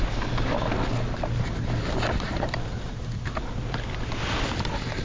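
Low wind rumble on the microphone, with scattered faint clicks and rustles of clothing and gear, and a brief soft rush of noise about four and a half seconds in.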